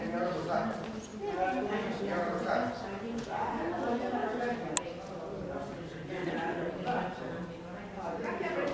Lili Dessyla, Corfu, Greece - Lili Dessyla Square (Venetian Well) - Πλατεία Λίλη Δεσσύλα (Βενετσιάνικο Πηγάδι)
Locals chatting.
ZOOM: H4N